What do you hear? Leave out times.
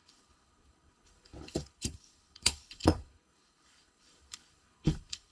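Irregular clicks, taps and light rustling from hand thread tracing (tailor's tacks) through jacket fabric under a paper pattern, with tailor's shears and pattern weights handled on the cutting table.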